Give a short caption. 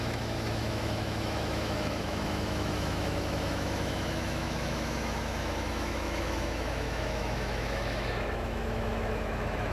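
Honda two-cylinder four-stroke gas engine of a wood chipper running steadily.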